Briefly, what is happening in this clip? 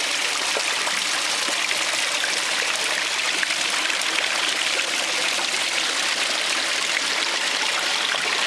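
Fountain water falling and splashing steadily into a pan and a round basin, a continuous bright hiss of running water.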